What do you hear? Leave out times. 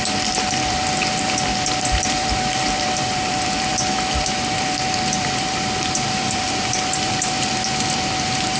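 Breaded pork-and-cheese cutlets deep-frying in a pot of hot oil.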